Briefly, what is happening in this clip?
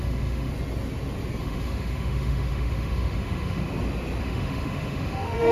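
Kawasaki M8 electric commuter train rolling past the platform with a steady low rumble.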